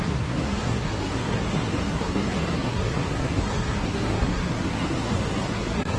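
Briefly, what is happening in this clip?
Waterfall.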